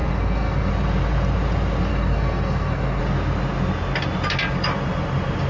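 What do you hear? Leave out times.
Steady low drone of an idling engine.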